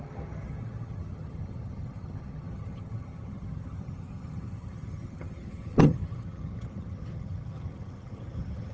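An SUV's front passenger door shut once, a single sharp thud about six seconds in, over a steady low hum.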